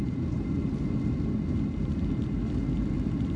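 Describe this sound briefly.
Boeing 737 jet engines at takeoff thrust, heard from inside the cabin as a loud, steady rumble through the takeoff roll, liftoff and initial climb.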